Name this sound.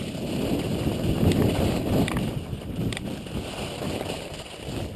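wind noise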